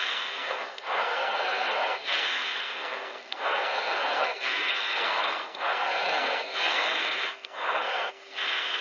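Breathing through an oxygen-mask microphone on the F/A-18's cockpit intercom: about eight hissing breaths in steady succession, each roughly a second long with short breaks between.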